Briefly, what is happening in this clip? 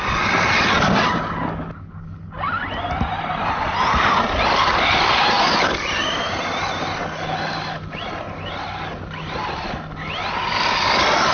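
Arrma Mojave RC desert truck driven hard on loose sand: motor whining and tyres spraying sand in long throttle passes that swell and fade, with the throttle cut abruptly a few times.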